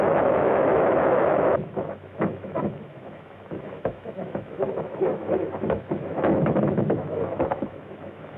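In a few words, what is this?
steam train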